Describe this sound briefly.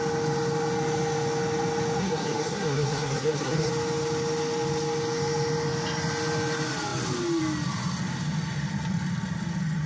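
Blower running steadily, forcing air down a pipe into a wood-fired furnace built from an LPG bottle, with the rush of the forced-draft fire.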